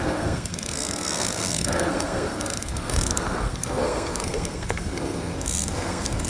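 Spinning reel being cranked to bring in a hooked fish, its gears making several short runs of fine clicking.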